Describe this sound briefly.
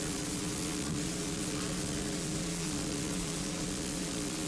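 Steady electrical mains hum with faint tape hiss on an old videotape recording.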